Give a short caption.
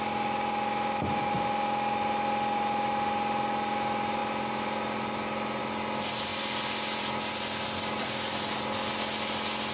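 Glue spray gun hissing in bursts as adhesive is sprayed onto upholstery foam.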